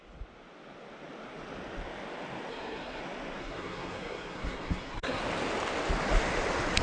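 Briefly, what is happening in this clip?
Steady rushing of river current.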